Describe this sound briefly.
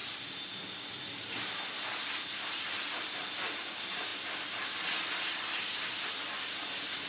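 Pet grooming dryer blowing air through its hose onto a wet dog's coat.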